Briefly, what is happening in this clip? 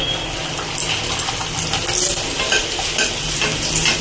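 Hot oil in a kadai sizzling steadily with frequent sharp crackles as a round of dough is slid in and deep-fried, puffing up as it cooks.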